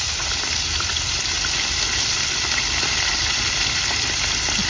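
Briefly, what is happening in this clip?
Fish pieces deep-frying in hot oil in a saj pan, a steady sizzle of bubbling oil that changes abruptly in level a few times.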